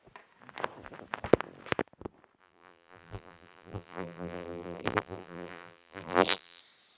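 Handling noise from a clear plastic tub of dry leaf litter being picked up, moved and set down on a tile floor: irregular clicks, knocks and rustles that stop suddenly about a second before the end.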